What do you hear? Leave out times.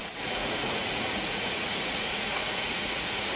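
Steady loud hissing din of automated CRT production-line machinery.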